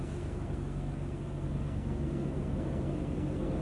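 Haval Dargo SUV running at low speed with a steady low engine hum as it steers itself into a parking space under its automatic parking system.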